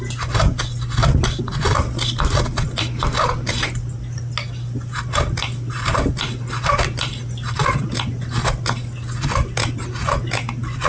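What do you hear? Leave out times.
A small curved half-round gouge pushed by hand, paring chips of wood out of a gunstock's trigger-guard inlet: a long run of short, irregular crunching scrapes over a steady low hum.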